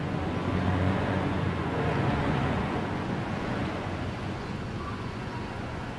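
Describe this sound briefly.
Steady outdoor background noise, like distant traffic.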